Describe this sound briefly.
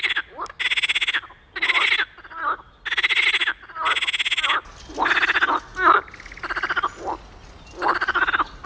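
Marsh frog (Pelophylax ridibundus) croaking.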